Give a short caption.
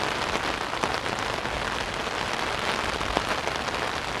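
Steady rain falling on an umbrella overhead, a dense, even patter of drops.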